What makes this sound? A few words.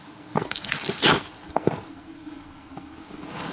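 footsteps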